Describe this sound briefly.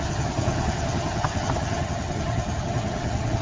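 Honda Air Blade 125 scooter's single-cylinder engine idling steadily.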